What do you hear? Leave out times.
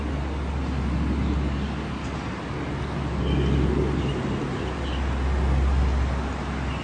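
Steady low outdoor background rumble, swelling and easing a little.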